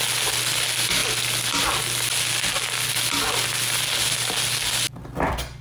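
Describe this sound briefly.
Fried rice sizzling in a hot nonstick wok as it is stir-fried and tossed with a wooden spatula, the spatula scraping and tapping the pan many times.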